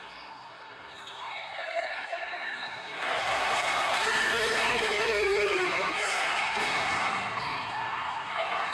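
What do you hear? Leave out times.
Basketball being dribbled on a gym's hardwood court, with players and spectators calling out, echoing in the large hall.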